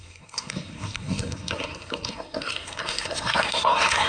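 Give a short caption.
Pit bull eating raw meat.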